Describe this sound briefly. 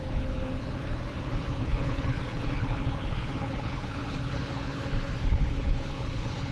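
Diesel farm machinery running steadily under load: a Claas Jaguar 940 self-propelled forage harvester chopping grass.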